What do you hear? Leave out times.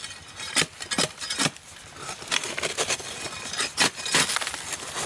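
A bar prying and chipping into a hard, dry termite mound, breaking off clods of earth: irregular sharp knocks and clinks.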